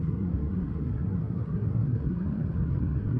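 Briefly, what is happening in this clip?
Steady engine and road noise from a vehicle travelling along a village road: a low, even drone with a noisy hiss above it.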